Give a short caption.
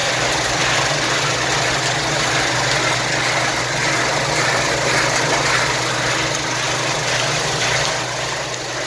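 Özstar OS-100 guided roasting machine running with a steady mechanical hum and hiss as its drum turns and roasted product pours out into the tray.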